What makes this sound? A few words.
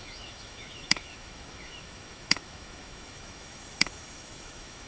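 computer mouse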